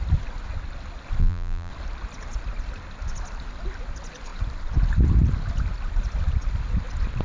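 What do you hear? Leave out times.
Water running over a shallow, stony stream bed.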